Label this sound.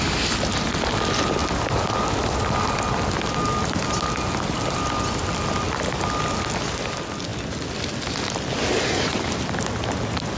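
rain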